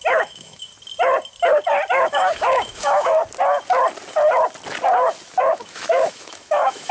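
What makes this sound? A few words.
beagle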